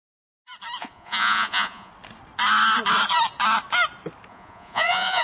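Bar-headed geese honking: several bursts of nasal honks, starting about half a second in.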